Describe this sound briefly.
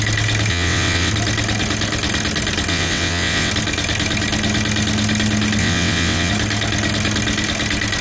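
Tarot beam-type model Stirling engine running steadily under its burner flame: a fast, even ticking and clatter from its piston, walking beam and crank linkage.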